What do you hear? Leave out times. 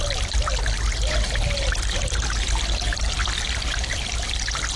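Stream water pouring over a small weir's lip into the pool below: a steady splashing rush, with a low rumble underneath.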